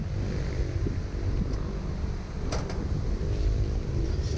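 Wind buffeting a handlebar action camera's microphone while cycling along a paved bike lane: a steady low rumble, with a single sharp knock about two and a half seconds in.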